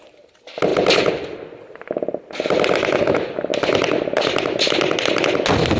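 Automatic gunfire in a firefight: rapid, overlapping shots that start about a second in after a brief near-quiet moment, ease off briefly, then run on almost without a break from about halfway through.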